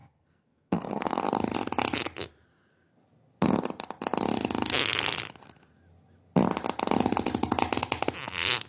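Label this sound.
fart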